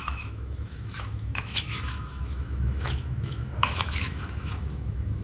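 A metal spoon stirring and squishing thick wet clay paste in a glass bowl: soft squelching with a few sharp clicks of the spoon against the glass.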